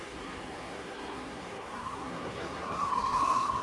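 A soft, steady soundtrack hiss with a thin, slightly wavering high tone that fades in about a second in and grows louder toward the end.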